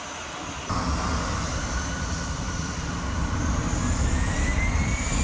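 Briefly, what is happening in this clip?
Twin jet engines of an Airbus A320-family airliner whining at low power.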